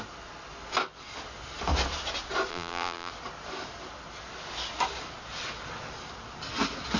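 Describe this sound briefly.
Plywood pieces being handled and set against the sander's table: scattered knocks and clacks of wood with scraping in between.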